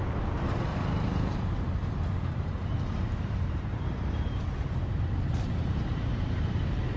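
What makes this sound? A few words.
traffic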